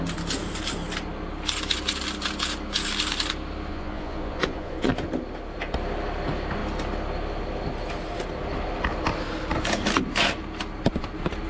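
A cordless power ratchet runs in short rattling bursts, two near the start and several near the end, as it backs out the radiator fan-mount bolts. A steady low mechanical hum runs underneath.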